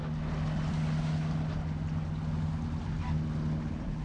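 A sailboat's auxiliary engine running at a steady speed, a constant low hum under a steady rushing of water and wind.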